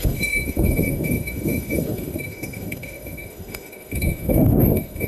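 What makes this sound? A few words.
wind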